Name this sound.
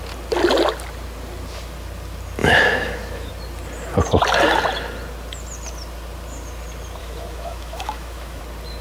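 fish splash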